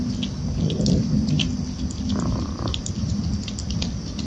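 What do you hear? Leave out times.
Orange-and-white domestic cat chewing a freshly caught rodent.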